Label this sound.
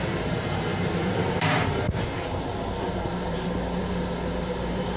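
toilet lid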